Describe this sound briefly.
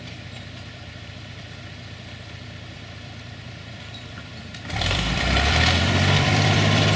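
SAME Laser 110 tractor's diesel engine idling.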